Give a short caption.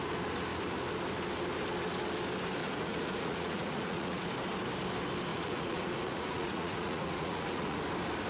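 Kubota DC-105X combine harvester running steadily at work: its diesel engine and threshing machinery make a loud, even mechanical din.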